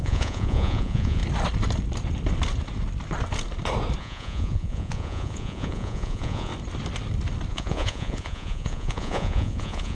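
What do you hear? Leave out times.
Canyon Sender downhill mountain bike ridden fast over a rough dirt and rock trail: a steady low rumble of tyres on the ground, broken by frequent irregular clattering knocks as the bike hits rocks and bumps.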